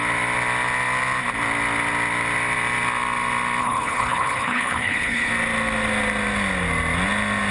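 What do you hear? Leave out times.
BMW R1200S's air-cooled flat-twin boxer engine ridden hard, revs repeatedly falling off and climbing again.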